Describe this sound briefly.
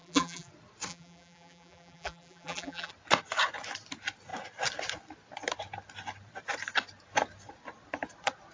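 Irregular light clicks and taps, some in quick clusters, with a faint rustle between them.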